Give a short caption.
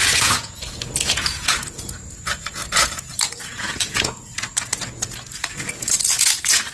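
Metal parts and hand tools from a dismantled smart TV clinking, clicking and knocking as they are handled: dozens of irregular sharp impacts, some ringing briefly.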